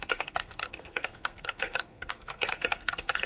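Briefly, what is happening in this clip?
Typing on a mechanical keyboard fitted with NovelKeys x Kailh Cream linear switches in a clear acrylic case.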